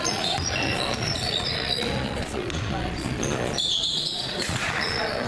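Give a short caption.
A basketball dribbling and bouncing on a hardwood gym floor during play, mixed with indistinct voices of players and onlookers.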